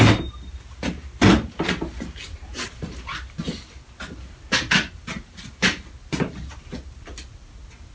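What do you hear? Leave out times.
Scattered knocks, clicks and rustling from someone moving about and handling things in a small room.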